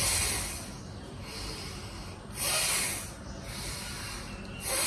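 A woman breathing hard through her nose in the paced breathing of a yoga shoulder-rotation exercise: three loud breaths about two and a half seconds apart, with softer breathing between.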